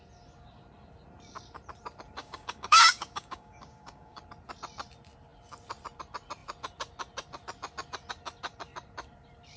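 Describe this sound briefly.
Red junglefowl, wild jungle chickens, calling.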